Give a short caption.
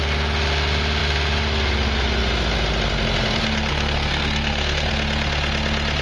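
Bandit stump grinder's engine running steadily while its cutter wheel chews into a tree stump.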